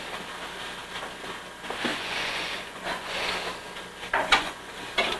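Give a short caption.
A hand patting and pressing chicken into a steel pan of dry breadcrumbs, making short patches of gritty rustling.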